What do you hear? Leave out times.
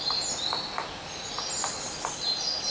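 Forest birds chirping and singing, with scattered sharp taps of a white-backed woodpecker pecking at dead wood as it forages.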